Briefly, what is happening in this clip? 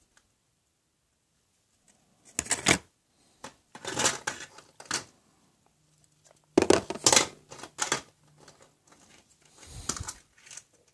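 Plastic surprise eggs and small plastic toys being handled and pulled open: irregular sharp clicks and rattles of hard plastic, in short bursts with quiet gaps between.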